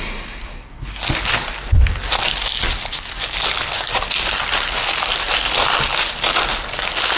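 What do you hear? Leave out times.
Thin clear plastic wrapping crinkling and rustling as it is pulled off frozen baguettes by gloved hands, with a few sharper knocks in between.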